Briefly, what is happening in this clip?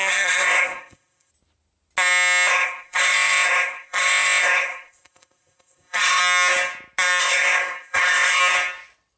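Simplex 4903-9219 fire alarm horn strobe sounding a code 3 (temporal-three) evacuation signal.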